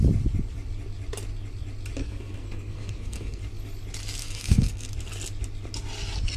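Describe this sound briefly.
Plastic sprues and parts of a Tamiya Mini 4WD kit being handled in their cardboard box: scattered light clicks and clatter.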